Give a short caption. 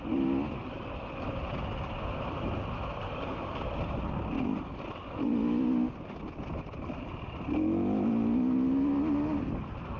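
Enduro motorcycle engines revving hard.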